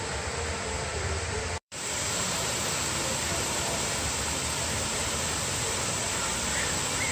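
Rushing, splashing water from large fountain jets spraying high into the air, a steady hiss that drops out for a moment about one and a half seconds in.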